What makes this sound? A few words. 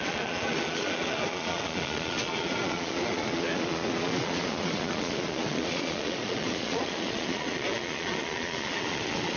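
electric train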